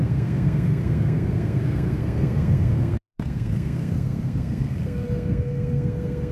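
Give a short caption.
Dense motorcycle and scooter traffic.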